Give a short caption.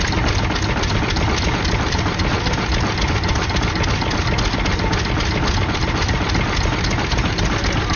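Vintage vertical stationary engine with twin spoked flywheels, running steadily at idle with an even, rapid beat.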